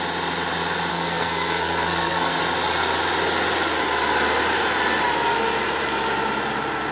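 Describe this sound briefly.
Kubota L5018 tractor's diesel engine running steadily under load while it pulls a rotary tiller through the soil. It grows louder as the tractor comes close, fades as it moves away.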